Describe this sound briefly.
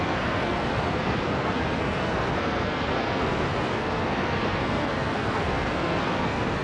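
Steady, even hiss of noise with no voices or other events in it.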